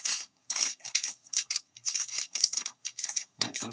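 Clear soft plastic card bag crinkling and rustling as hands handle it, in quick irregular crackles with small clicks.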